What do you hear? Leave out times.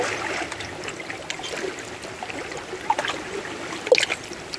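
Small lake waves lapping and splashing against shoreline rocks in irregular slaps.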